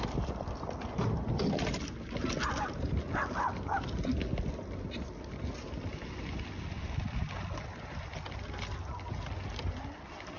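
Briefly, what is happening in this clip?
Wind rumbling on the microphone and the tyre noise of a mobility scooter rolling along a gravel road.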